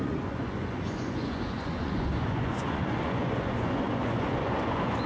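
Outdoor background noise, steady and swelling slightly near the end, with a few short high bird calls near the start, about a second in, and near the end.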